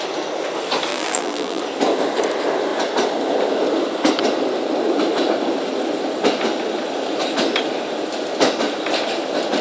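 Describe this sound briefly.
Running noise heard inside a KiHa 40 series diesel railcar at speed: a steady rumble of steel wheels on the rails.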